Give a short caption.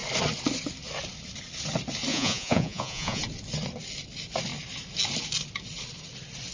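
A cardboard box being opened and handled, with a plastic bag crinkling and rustling as an excavator-bucket mug is unwrapped and lifted out. The sound is an irregular run of rustles, crackles and small clicks and knocks.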